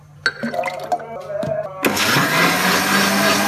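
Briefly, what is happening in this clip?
Electric blender whipping yogurt into lassi.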